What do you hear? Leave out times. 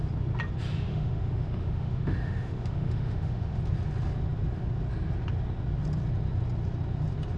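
Scattered light metallic clicks and taps from a piston ring compressor and a piston with freshly oiled rings being handled and fitted.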